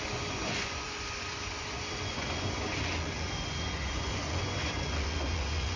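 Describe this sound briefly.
A DeWalt cordless drill spins a flexible rotary brush rod through a clogged dryer vent duct, running steadily with a motor whine and the rod scraping and rattling inside the duct.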